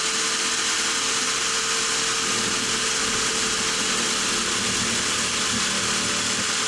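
Electric jigsaw running at a steady speed with a constant whine, its blade cutting through wood.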